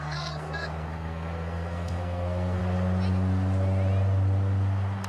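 Low, steady engine hum that swells over the second half and eases off just before the end.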